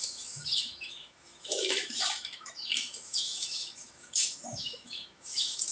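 Wet mukbang eating sounds: chewing and sucking on crab meat, with irregular short wet clicks and lip smacks.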